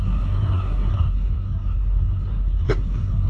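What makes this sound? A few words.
rumble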